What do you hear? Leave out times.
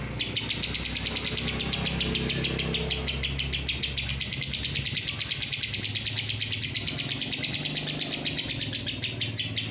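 Fischer's lovebird singing its long 'ngekek' chatter: a shrill, very rapid string of repeated notes running on with only one short break. Underneath is a low engine-like rumble.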